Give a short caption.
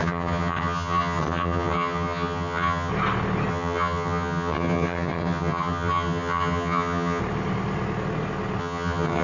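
CAT backhoe loader's diesel engine running steadily while the backhoe digs soil.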